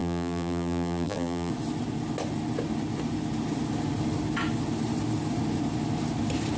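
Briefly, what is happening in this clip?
Wooden spoon stirring and scraping dry rice, diced onion and carrot around a stainless steel pot as they sauté in butter, over a light sizzle. Occasional sharp clicks of the spoon against the pot.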